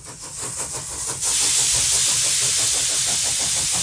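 A steam engine running with a low, fast, even beat, joined suddenly about one and a half seconds in by a loud, steady hiss of steam.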